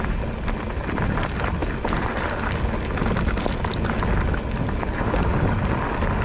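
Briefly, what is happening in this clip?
Wind buffeting the microphone over the rumble and rattle of a Nukeproof Scout hardtail mountain bike riding a rocky, rooty trail.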